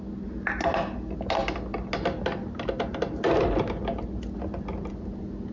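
Glass mason jars with metal lids being set down into an aluminum pressure canner and nudged into place: a string of light clinks and taps, with a duller knock about three and a half seconds in.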